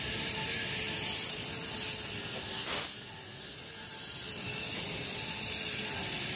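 Shipyard ambience: a steady high hiss with a faint wavering machine hum beneath it, swelling briefly about two and a half seconds in.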